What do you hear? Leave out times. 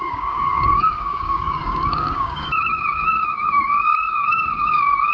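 Wind and water rush during a kitefoiling ride, with a high whistle that wavers up and down in pitch throughout.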